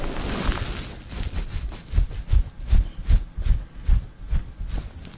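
Soapy, lathered sponge squeezed and rubbed directly on a microphone: wet squishing with a run of soft low thuds, two or three a second, from about one and a half seconds in.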